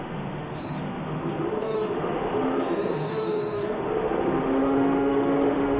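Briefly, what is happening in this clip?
Prestige induction cooktop switched on and showing its E9 error code. Its fan hums steadily while the control panel gives high-pitched beeps: two short beeps.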